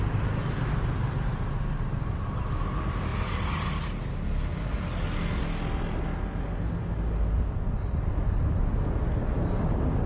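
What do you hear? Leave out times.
Road traffic noise while driving: a steady low rumble of engines and tyres, with a hiss that swells and fades several times.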